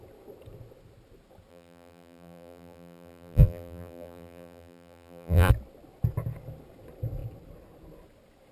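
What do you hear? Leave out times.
Muffled underwater sloshing and rumbling of moving water heard through a submerged action camera's housing.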